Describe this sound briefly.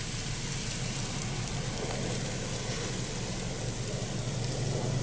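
Brush fire truck engine running with a steady low drone, under the even hiss and faint crackle of burning brush.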